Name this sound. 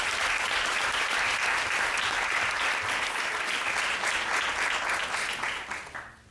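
audience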